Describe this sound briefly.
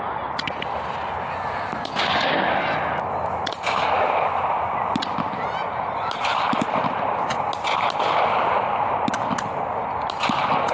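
Fireworks going off.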